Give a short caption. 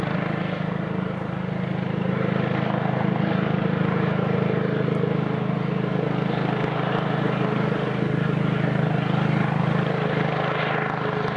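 Air ambulance helicopter flying in on approach to land, its rotor and engine noise steady and loud.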